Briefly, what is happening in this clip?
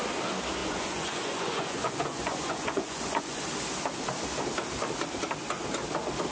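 Log flume ride's lift-hill chain conveyor clattering with a dense run of fine clicks as it hauls the log boat up the wet wooden trough, with a steady hiss of running water.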